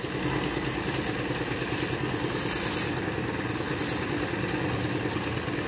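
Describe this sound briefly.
Engine of a concrete mixer running steadily at a construction site, with a few short hissing, scraping noises over it.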